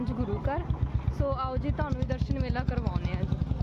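A motorcycle engine running close by with a steady low beat, people's voices over it.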